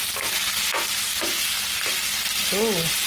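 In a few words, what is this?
frying food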